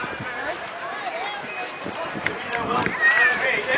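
Indistinct, overlapping voices of players and spectators calling out around a youth baseball field, with a few brief sharp clicks.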